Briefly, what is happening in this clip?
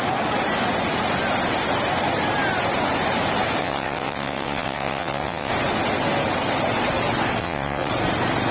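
Floodwater rushing steadily over a small concrete weir.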